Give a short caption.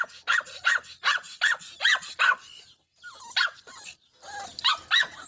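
Rottweiler puppies whining and yipping in quick runs of short high calls.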